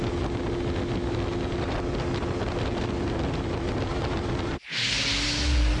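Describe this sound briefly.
Motorcycle riding at a steady cruise, its engine holding one steady note under dense wind rush on a helmet-mounted camera.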